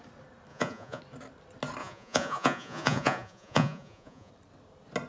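Metal spoon stirring thick slime in a ceramic bowl, knocking and scraping against the bowl in an irregular run of sharp clicks, thickest between about one and four seconds in.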